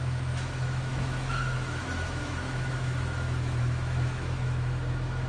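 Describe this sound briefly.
Steady low rumble of a vehicle or garage machinery.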